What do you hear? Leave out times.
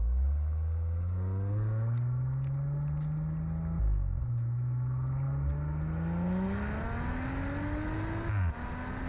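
Exhaust of an Audi RS5's twin-turbo V6 under hard acceleration, the pitch climbing through each gear and dropping sharply at four quick upshifts. Wind rushes over the microphone as the speed builds, and both settle after the last shift.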